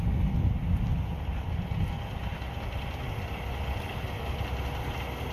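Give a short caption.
Kenworth T680 semi tractor's engine idling steadily.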